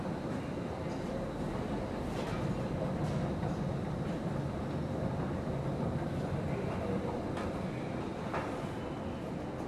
Paris, Metro Grands Boulevards, towards quotidianity
Three ears in the entrance of the subway station. Things you certainly don hear when you take the metro here everyday.